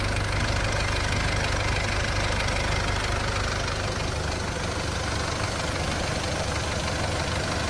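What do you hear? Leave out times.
SsangYong Korando's common-rail diesel engine idling steadily, heard close up with the hood open.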